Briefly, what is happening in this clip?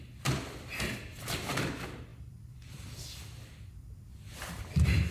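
Karate kata performed barefoot on a wooden floor.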